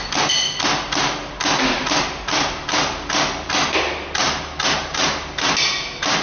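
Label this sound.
airsoft rifle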